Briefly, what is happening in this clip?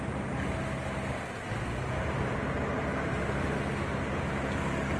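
JCB 3DX backhoe loader's diesel engine running steadily while it wades through a river, with heavy splashing and spraying of water thrown up by its wheels.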